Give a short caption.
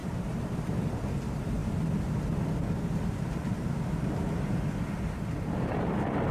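Thunderstorm: steady rain under a continuous low rumble of thunder.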